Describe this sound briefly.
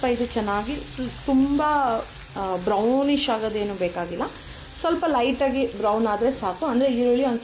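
Chopped onions and green chillies sizzling in hot oil in a non-stick pan while a silicone spatula stirs them. Wavering pitched sounds come and go over the frying.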